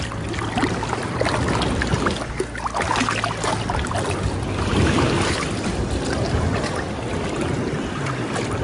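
Shallow seawater sloshing and splashing as sea turtles move in the surf, over a steady low rumble.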